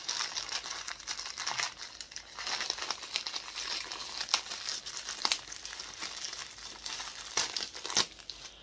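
Plastic wrapping crinkling in the hands as a small vinyl figure is unwrapped, a dense irregular crackle with a few sharper crackles in the second half.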